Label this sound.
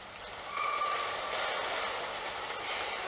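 paper pages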